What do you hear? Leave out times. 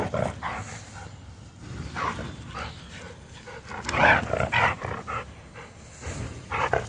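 Two dogs, a large white dog and a small brindle mountain feist, play-fighting: panting and short dog vocal noises that come in irregular bursts.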